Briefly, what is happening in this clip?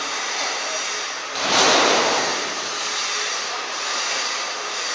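Steady background hiss with faint voices now and then.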